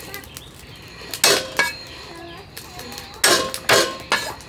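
Meat cleaver chopping on a round wooden chopping board: five sharp chops at uneven spacing, the loudest about a second and a half and three and a half seconds in.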